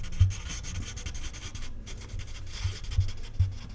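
Pencil scratching across paper in quick, rapid strokes, writing out a line of cursive script, with a short break about halfway through.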